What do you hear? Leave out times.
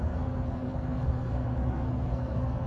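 Steady low mechanical hum over a rumble, holding a few unchanging tones.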